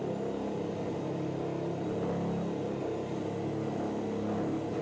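Corded reciprocating saw running steadily while cutting through the pinch-welded sheet-metal edge of a pickup truck's bed.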